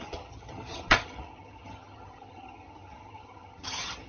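Workbench handling sounds: a metal tin of paste wax set down on the wooden bench with a sharp click about a second in, then a brief rustle near the end as a plastic blister pack of screws is picked up.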